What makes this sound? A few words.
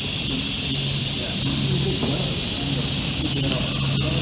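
insects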